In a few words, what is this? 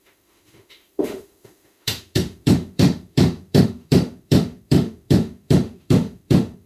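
mallet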